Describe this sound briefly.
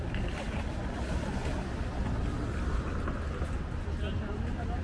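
City street ambience: a steady low rumble of car traffic, with passers-by talking.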